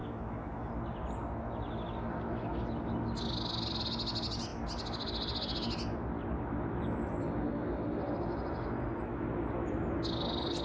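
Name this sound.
songbird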